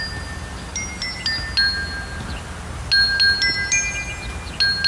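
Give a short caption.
Chimes tinkling: irregular clusters of short, high, ringing bell-like notes.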